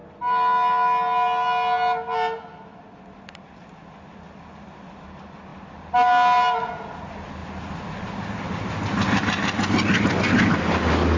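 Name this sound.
train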